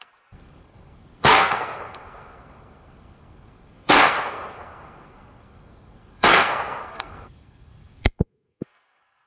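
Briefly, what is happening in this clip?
.22LR rifle firing Winchester hollow-point rounds.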